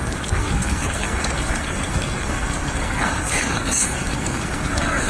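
A steady, noisy outdoor hiss, with a few short wet slurps about three to three and a half seconds in as the soft inside of a cooked octopus head is sucked out.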